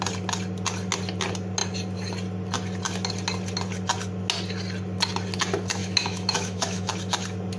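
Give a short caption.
Metal spoon stirring a thick mix of melted dark chocolate and sour cream in a glass bowl, with many quick clinks and scrapes against the glass, over a steady low hum.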